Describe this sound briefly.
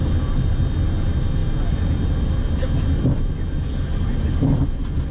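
Steady low rumble on the flight deck of a Boeing 737-800 rolling slowly on the ground after landing.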